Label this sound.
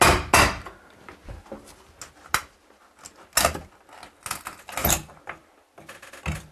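hammer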